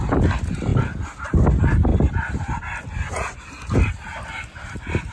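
A dog barking and yipping: a handful of short, sharp barks spread a second or two apart.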